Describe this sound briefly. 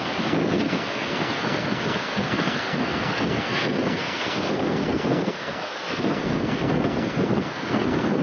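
Sea surf.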